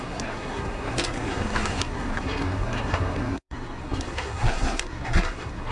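Car engine and road noise heard from inside the cabin while driving: a steady low hum with scattered clicks and knocks. The sound cuts out for an instant twice.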